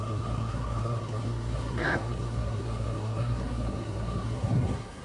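Jet ski engine running at low speed with a steady low hum, then cutting out near the end.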